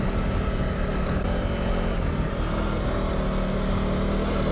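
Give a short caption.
Honda CRF300 Rally's single-cylinder four-stroke engine running steadily as the motorcycle rides slowly along a dirt track.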